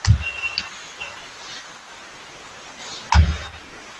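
Sparse clicks and light knocks from a computer input device while a diagram is drawn on screen. There is a soft knock and click shortly after the start, two faint ticks, then the loudest click, with a dull knock, just after three seconds in.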